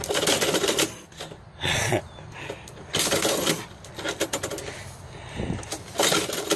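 Metal door mail-slot flap clacking and paper envelopes rustling as mail is pushed through and shoved back out by a cat, in a few short bursts of clattering.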